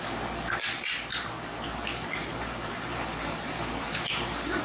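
Metal ladle clinking against the cooking pot and dipping into the broth as it is spooned over the fried fish: several sharp clinks, one about a second in and one near the end, with light liquid sounds.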